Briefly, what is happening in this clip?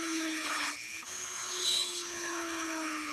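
Handheld rotary tool with a small drill bit starting up and whining as it drills pilot holes into the old glued bristle knot of a vintage shaving brush handle.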